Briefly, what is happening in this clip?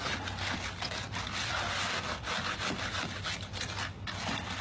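Grooved diamond-design concrete hand float rubbing hard over a concrete surface: a gritty scraping in repeated back-and-forth strokes with a few brief pauses. This is heavy rubbing to repair a rough patch of the slab's finish.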